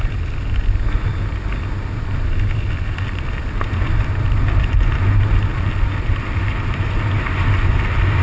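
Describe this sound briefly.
Wind buffeting a helmet-mounted camera's microphone as a mountain bike descends fast, over a steady hiss of tyres rolling on dirt and gravel.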